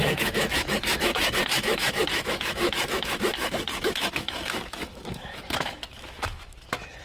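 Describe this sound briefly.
Curved folding pruning saw cutting through a branch.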